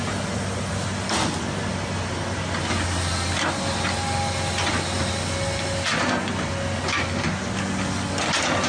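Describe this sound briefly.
Backhoe engine running steadily as its steel bucket rakes and levels a bed of crushed stone, with sharp clanks and scrapes of the bucket on the stone several times.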